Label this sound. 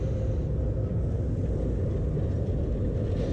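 wind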